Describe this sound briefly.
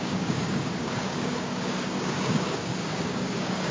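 Bow wave of a boat under way rushing and splashing along the hull, with wind buffeting the microphone and a steady low engine hum underneath.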